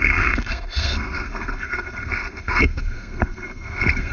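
Snow crunching and scraping, with a few sharp knocks, as a stuck Polaris RMK Pro snowmobile is hauled over by hand in deep powder. The engine is not running. The rider is breathing hard from the effort.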